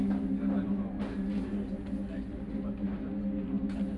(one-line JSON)
{"title": "Zellerau, Würzburg, Deutschland - Würzburg, Mainwiesen, Hafensommer Fesival, soundcheck", "date": "2013-07-24 21:30:00", "description": "In the audience area of the outdoor Hafensommer festival venue. The sound of the soundcheck of the Jon Hassel group. Technicians talking in the technic booth, some different instrument sounds and then the sound of Jon Hassel playing the trumpet, a coughing, distant audience movements.\nsoundmap d - social ambiences and topographic field recordings", "latitude": "49.80", "longitude": "9.92", "altitude": "167", "timezone": "Europe/Berlin"}